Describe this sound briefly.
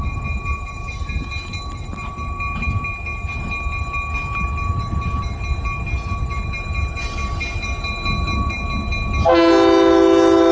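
A GP9R diesel locomotive's air horn sounds the grade-crossing signal: two long blasts, a short one.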